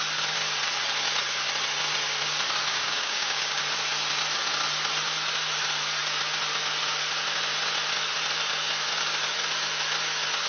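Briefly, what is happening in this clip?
Angle grinder with a wire wheel brush running steadily against a rusted steel hoe blade, scrubbing off rust: a continuous rough hiss over the steady hum of the motor.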